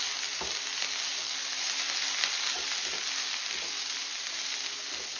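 Chicken, broccoli and capsicum stir-frying in a nonstick wok: a steady sizzle, with soft, irregular scrapes and knocks of a silicone spatula as the food is tossed and mixed.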